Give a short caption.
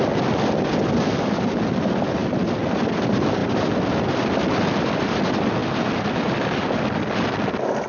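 Iceboat's steel runner blades skating over hard pond ice at speed.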